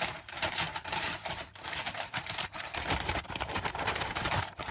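Cardboard shipping box being opened and crumpled brown paper packing pulled out and handled, with irregular crackling and rustling.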